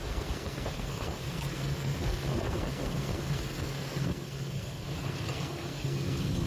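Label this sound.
boat engine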